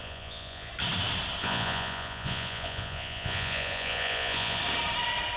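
A volleyball being struck during a rally: two loud, sharp slaps about a second in, then several softer hits. Each hit echoes in the large gym.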